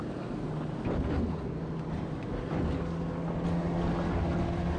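Outboard motor of a passing powerboat droning steadily, growing a little louder toward the end, over wind buffeting the microphone and moving water.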